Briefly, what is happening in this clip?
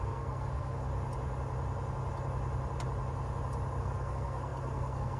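A loaded semi truck's diesel engine drones steadily, heard from inside the cab, as the truck pulls at low speed in a high gear on a snowy highway.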